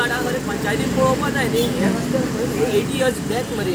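A man talking loudly and steadily over road traffic noise.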